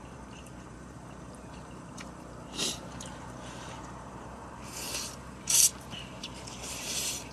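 Someone slurping ramen: a few short, noisy slurps and sips, the loudest about five and a half seconds in, over a low steady hum of the car cabin.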